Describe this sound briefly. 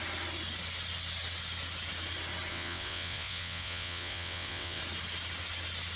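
Dustless (wet abrasive) blasting nozzle hissing loudly and steadily as the water-and-abrasive spray strips paint off steel body panel, with a steady low engine drone underneath.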